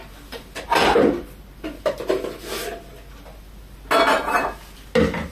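Kitchenware clattering and knocking as a bowl is taken out of a lower kitchen cabinet and set down on the counter: a loud knock about half a second in, a run of smaller clatters, and two more knocks near the end.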